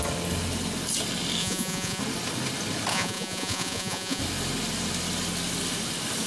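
Thin slices of marinated beef sizzling steadily in hot oil in a frying pan, with two short sharp clicks about one and three seconds in.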